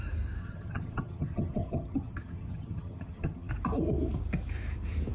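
Scuffling and scratching of a Siamese cat play-fighting with a hand on a couch: quick irregular taps and rustles with a few short soft vocal sounds, busiest about three and a half seconds in, over a low steady hum.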